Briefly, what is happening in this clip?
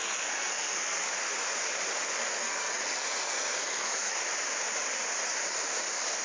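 A swollen, muddy river in flash flood rushing past.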